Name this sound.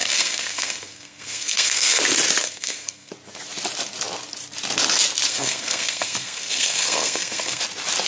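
bubble wrap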